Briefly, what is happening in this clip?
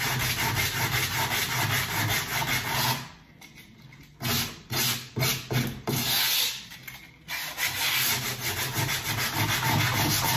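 40-grit sandpaper on a hand sanding block rubbed back and forth along a snooker cushion's wooden rail in rapid scraping strokes, smoothing out rough rasp marks.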